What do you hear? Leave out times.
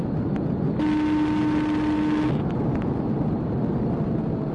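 Steady engine, tyre and wind noise inside a police cruiser at highway speed during a pursuit.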